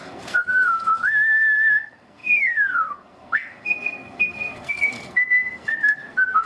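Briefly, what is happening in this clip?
A man whistling a slow tune: held, wavering notes stepping up and down.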